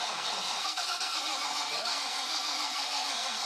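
Starter cranking a 2000 MerCruiser 7.4 L (454 ci) MPI big-block V8 at a steady, even rate without the engine catching. The engine turns over but will not run after an overheat and hydrolock.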